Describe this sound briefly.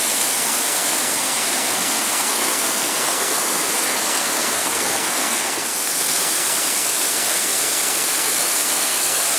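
Small waterfalls pouring over rock ledges: a loud, steady rush of falling water.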